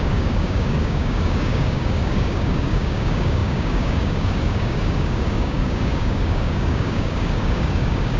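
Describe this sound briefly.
Whitewater river rapids and a cascade rushing over boulders: a steady, even water noise.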